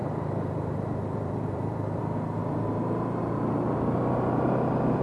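Honda NT700V Deauville's V-twin engine running at a steady pace while riding, with road and wind noise, heard from a helmet camera.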